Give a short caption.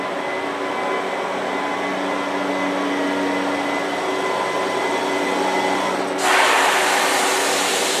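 Stabled JR Central 311 series electric train's onboard equipment humming steadily with several steady tones.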